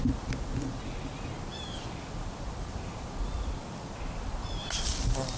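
A golf club strikes the ball off sandy ground about four and a half seconds in, a single sharp click. A bird chirps briefly in the background around one and a half seconds in and again just before the strike.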